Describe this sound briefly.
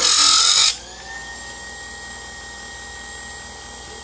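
Electric bench-mounted saw-chain grinder biting into the cutters of a new chainsaw chain, one tooth after another.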